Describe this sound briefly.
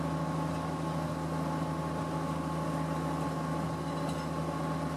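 Interior sound of a 2006 Orion VII diesel city bus (Cummins ISL engine, Allison five-speed automatic) cruising: a steady engine drone under road noise, with a couple of steady whining tones on top.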